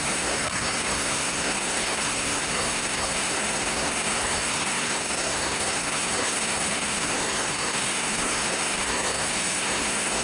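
Handheld electric marble cutter with a cutting disc sawing a curved line into a marble slab: a steady high motor whine under load over the hiss and grind of the disc in the stone. It dips briefly near the end, then resumes.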